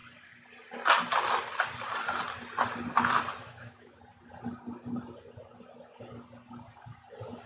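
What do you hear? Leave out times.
Handling of quilted fabric and a zipper.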